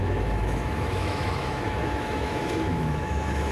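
Room tone: a steady low hum with a faint, thin high whine over it.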